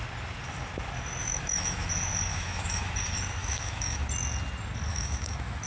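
High-pitched buzzing trill, insect-like, steady with brief breaks, starting about a second in, with a few soft ticks over a low background rumble.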